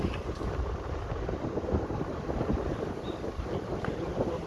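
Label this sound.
wind noise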